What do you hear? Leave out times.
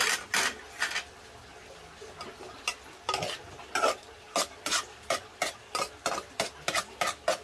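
A spoon scraping and clinking in a pot as rice with lettuce and stir-fried eggplant is mixed. It comes as many short scrapes.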